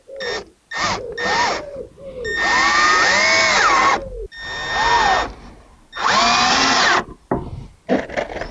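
Cordless drill/driver driving stainless-steel self-drilling screws into Douglas fir boards, in several separate runs. The motor pitch rises and falls with each squeeze of the trigger, and the longest run lasts about two seconds near the middle.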